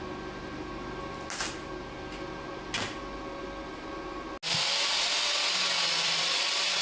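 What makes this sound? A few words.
angle grinder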